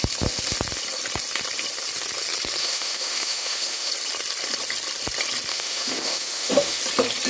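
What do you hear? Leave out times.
Onions sizzling as they fry in hot oil in a metal pot.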